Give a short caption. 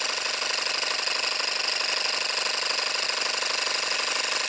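A 12-volt car air compressor's electric motor and gear-driven piston running steadily at no load with its housing off, in a test run after repair.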